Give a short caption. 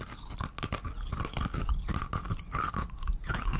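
Close-miked mouth sounds of licking and sucking a hard candy cane: a dense, irregular run of wet clicks and smacks.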